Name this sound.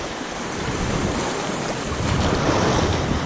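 ocean waves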